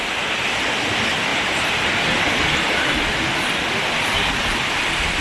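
Small surf waves breaking and washing up a sandy beach: a steady rush of water noise.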